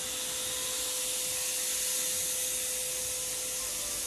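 Steady hissing, rushing noise with a steady mid-pitched hum running under it.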